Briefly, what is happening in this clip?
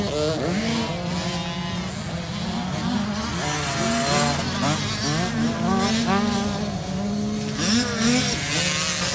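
Small youth dirt bike engines revving around a motocross track, several at once, their pitch rising and falling as the riders accelerate and back off.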